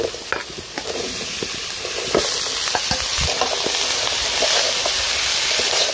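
Chopped fig pieces and a yellow spice paste frying in a pan, sizzling while a spatula scrapes and knocks through them as they are stirred. The sizzle grows louder about two seconds in.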